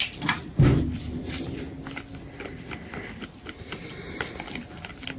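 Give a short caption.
Scattered soft clicks and scrapes of a plastic stirring stick in a cup of metallic gold acrylic paint.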